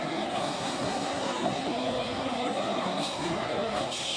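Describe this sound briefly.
A long string of autorack freight cars rolling past close by on a grade.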